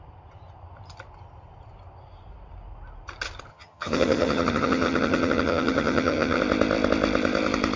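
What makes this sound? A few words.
chainsaw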